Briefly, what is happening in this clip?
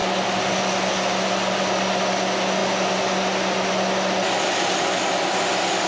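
Combine harvester and tractor running steadily as the combine's unloading auger pours shelled corn into a grain cart.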